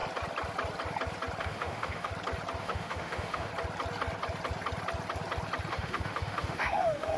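Single-cylinder diesel engine of a two-wheel hand tractor running at idle with a steady, even chugging beat. A brief falling call cuts in near the end.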